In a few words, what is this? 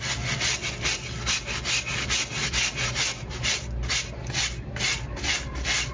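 shoe brush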